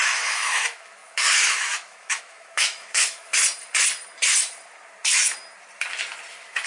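Kitchen knife slicing down through a held sheet of printed paper, the usual paper test of a knife's sharpness. Two longer swishing cuts come first, then a run of quick short cuts, about two or three a second.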